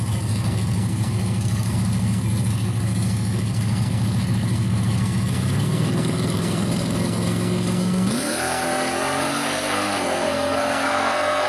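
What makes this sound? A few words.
car engine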